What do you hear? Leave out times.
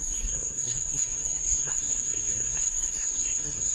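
Steady high-pitched chorus of night insects, with faint scattered small ticks.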